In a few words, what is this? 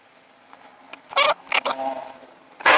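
balloon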